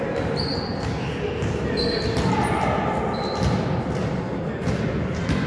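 Indoor volleyball play in a large, echoing sports hall: a ball being hit and bouncing with sharp knocks, and a few short high squeaks of shoes on the court floor.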